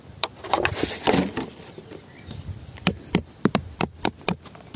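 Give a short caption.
A thin rod tapping and scraping at loose grit in a rock hollow: irregular sharp clicks with a few short stretches of scratchy scraping.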